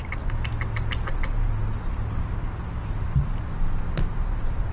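Glass sauce bottles handled over a drinking glass: a quick run of light clicks in the first second and a half, then a few knocks as the bottles are set down on the table, the loudest near the end, over a low steady hum.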